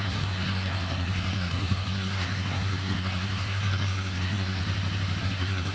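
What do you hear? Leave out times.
Ducati Monster's V-twin engine idling steadily.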